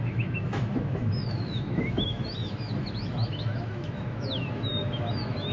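Many birds chirping with short, quick, sliding whistled calls, over the steady low rumble of the train running.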